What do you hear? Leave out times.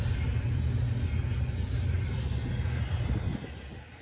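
Norfolk Southern diesel locomotives hauling a double-stack container train, their deep engine rumble growing louder as they approach and pass.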